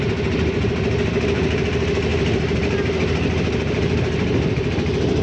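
Engine of a motorised wooden river boat running steadily under way, loud and even, with a strong constant hum.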